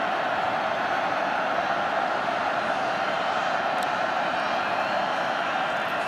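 Steady noise of a large stadium crowd at a college football game, holding at one level.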